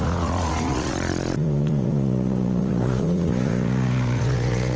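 Racing quad bike engines running hard at high revs as the quads accelerate along a dirt track. The sound switches abruptly to a second quad about one and a half seconds in. Its revs drop briefly and pick up again about three seconds in.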